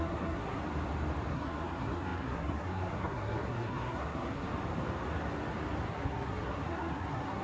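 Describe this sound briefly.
Steady street ambience of road traffic running by, with a constant low rumble.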